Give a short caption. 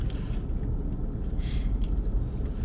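Eating sounds: a fork clicking and scraping in a takeout food container, with chewing, over a steady low rumble.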